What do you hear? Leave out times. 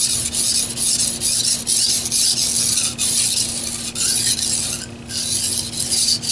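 A Tojiro white-steel (Shirogami #2) petty knife edge scraping on a hard Shapton Pro water stone in quick back-and-forth strokes, worked near the heel, with a few short pauses between runs. This is sharpening that raises a burr along the edge.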